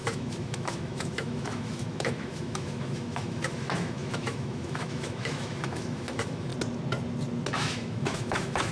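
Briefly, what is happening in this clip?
Bakery bench work on bread dough: irregular sharp taps and knocks on the work surface.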